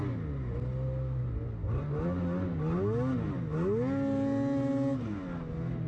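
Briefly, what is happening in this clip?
Lynx Boondocker snowmobile's 850 E-TEC two-stroke engine under way in deep snow, its revs rising and falling over and over as the throttle is worked.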